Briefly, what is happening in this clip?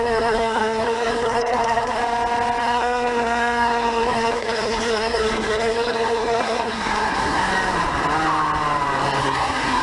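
Onboard sound of a two-stroke racing kart engine running hard.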